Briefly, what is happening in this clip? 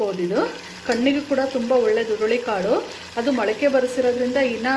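A metal spoon stirring and scraping sprouted horse gram in an aluminium pot while it sizzles on the heat.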